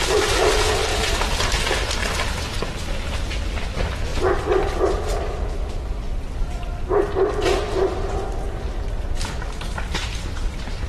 with distant sounds of barking dog and tennis hall users